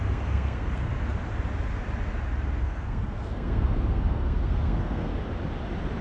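Ottobock B500 power wheelchair rolling along a paved path: a steady low rumble of tyres on the surface mixed with wind buffeting the chest-mounted microphone.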